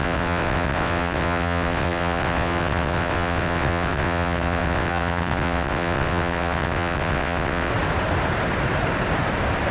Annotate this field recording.
Près du Sierroz rassemblement d'étourneaux dans un grand peuplier.